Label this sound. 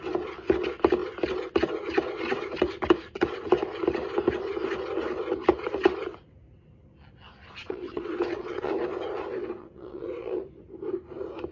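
spoon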